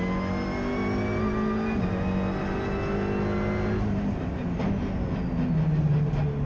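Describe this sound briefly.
Ford Fiesta race car's turbocharged EcoBoost engine, heard from inside the cabin, accelerating hard around the track. Its pitch climbs steadily through each gear and drops at each upshift, with several gear changes.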